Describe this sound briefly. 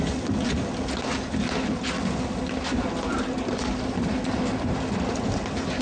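Platform tennis rally: sharp knocks of paddles striking the ball at irregular intervals.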